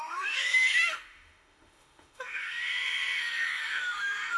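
Domestic cat yowling in two long drawn-out calls. The first rises in pitch and breaks off about a second in. The second starts about halfway through and slowly falls in pitch.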